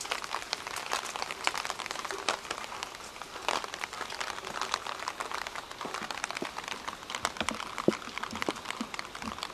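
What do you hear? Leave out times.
Steady rain pattering.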